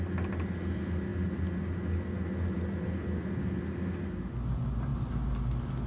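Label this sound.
dog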